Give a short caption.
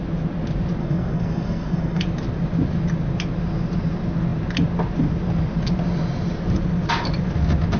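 Steady low mechanical hum, with scattered small plastic clicks and taps as a test light's probe is worked into a door wiring connector.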